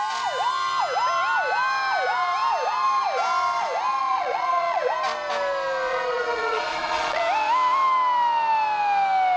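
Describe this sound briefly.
Several fire engine sirens sounding at once: overlapping wails rise and fall.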